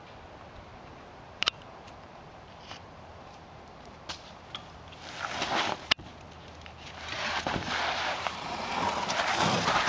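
Rustling and scuffing as a fabric-covered box spring with a wooden frame is lifted and carried. The sound grows louder from about halfway through, with a sharp knock about one and a half seconds in.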